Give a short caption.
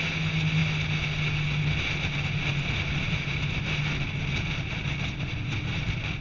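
A car's engine running at speed on a race track, its pitch rising and falling a little through the corners.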